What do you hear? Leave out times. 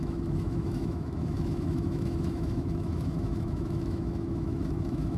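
Steady low drone of tyre and engine noise inside a car cruising at highway speed.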